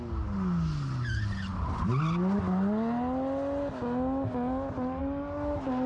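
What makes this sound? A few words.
drift car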